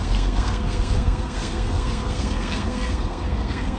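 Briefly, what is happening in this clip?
A garden hose spray nozzle spraying water over raw salmon fillets on a plastic cooler lid.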